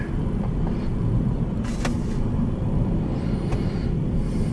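Steady low rumble of a car heard from inside its cabin, with a single sharp click about two seconds in.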